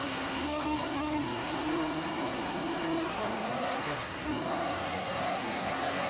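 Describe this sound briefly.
Drag-racing V8 engines revving over and over, the pitch rising and falling in repeated surges, from the Ford Falcon XR8 ute and the car beside it, with tyre squeal as the XR8 spins its rear tyres in a burnout.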